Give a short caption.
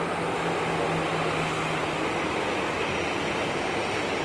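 Boeing 737-800's CFM56 turbofan engines running at taxi power as the airliner moves off after pushback, a steady jet engine noise.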